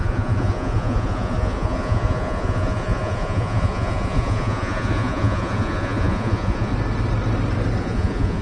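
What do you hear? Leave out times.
John Deere 8370R's 9.0-litre six-cylinder diesel engine idling steadily, heard from inside the cab.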